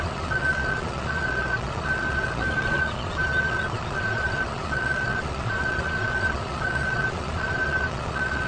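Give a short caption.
Truck engine idling with a steady low hum.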